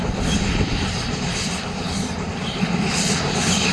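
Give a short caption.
Steam tank locomotive hauling a short passenger train, exhaust chuffing in a regular beat with a hiss of steam from the cylinders, growing steadily louder as it approaches.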